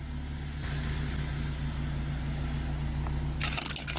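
A Porsche's engine running with a steady low hum as the car rolls over a smashed Xbox Series X. Near the end, the console's plastic casing and parts crack and crunch under the tyre.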